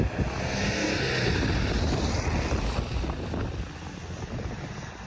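A rally car driving past; its engine and tyre noise swell to a peak about a second in and then ease off.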